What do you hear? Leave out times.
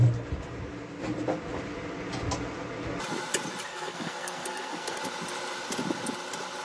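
A bolt in a peripheral water pump's housing being tightened with a T-handle socket wrench.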